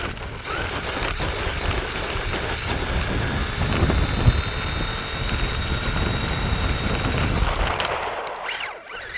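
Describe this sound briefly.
Thunder Tiger Phoenix BX 1/10 R/C buggy driving on gravel, heard from a camera mounted on it: its electric motor and gear drive whine rises in pitch each time it accelerates, over the rattle of tyres and chassis on the loose surface.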